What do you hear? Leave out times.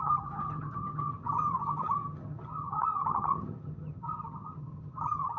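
Zebra doves cooing.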